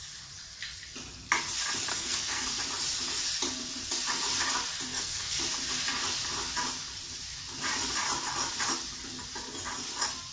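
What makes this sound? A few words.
frying egg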